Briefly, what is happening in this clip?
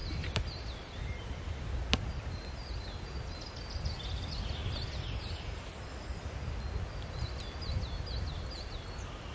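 Wood fire burning in a small twig stove, with scattered sharp crackles and pops, while songbirds chirp and sing repeatedly in the background.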